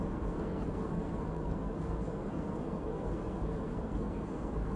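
Diesel car's engine and tyre noise heard from inside the cabin while driving at a steady pace, a continuous even rumble with no revving.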